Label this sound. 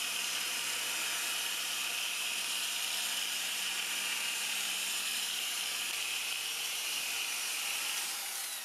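orbital sander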